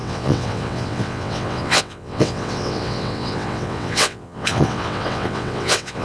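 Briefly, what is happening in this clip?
Hand-operated staple gun driving staples through upholstery cover material into a plywood seat base.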